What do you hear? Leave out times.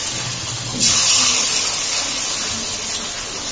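Batter pakoras deep-frying in hot oil in a kadai.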